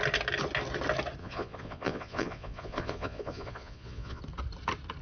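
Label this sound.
food pouch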